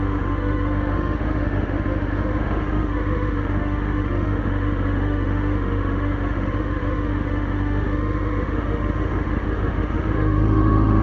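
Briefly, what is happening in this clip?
Kawasaki Ninja ZX-6R 636 inline-four engine idling steadily.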